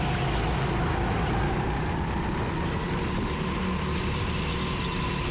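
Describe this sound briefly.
Go-kart engine heard from on board at racing speed.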